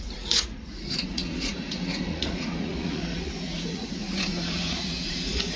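Plastic comb scratching through thick, tightly coiled hair in a few short, quiet strokes, over a faint steady hum.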